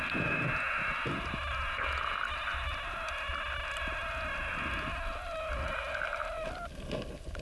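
Underwater sound heard through a submerged camera: low rumbling water movement with a steady droning whine that fades out about six and a half seconds in.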